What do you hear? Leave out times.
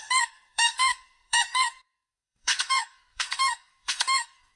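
A string of short, high-pitched squeaky honks in pairs and threes, each rising and falling in pitch, with silence between them.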